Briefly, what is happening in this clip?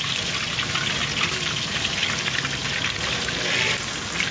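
Hot oil sizzling and crackling steadily in a deep wok while a fried pomfret is held on a perforated skimmer just above it, the oil frothing and draining back into the wok.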